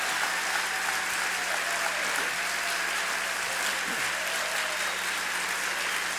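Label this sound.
audience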